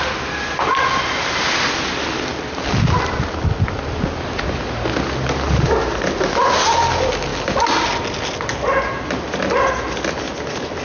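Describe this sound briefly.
Sharp clicks and knocks of gloved hands working loose a Land Rover dashboard's wiring and plastic switch housing. An animal's pitched, whining calls come in short bursts.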